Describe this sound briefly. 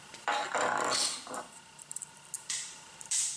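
Hand assembly on a wooden workbench: irregular clicks, clatters and short scrapes of a screwdriver, screws and small parts being handled while wheel gearmotors are fitted to a plastic robot base, over a steady faint hum.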